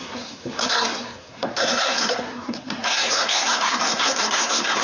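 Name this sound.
file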